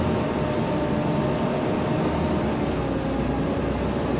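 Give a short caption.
Volvo B7TL double-decker bus under way, heard from inside the passenger saloon: a loud, steady engine and drivetrain whine of the kind enthusiasts call a 'hoover', over road noise and light rattles.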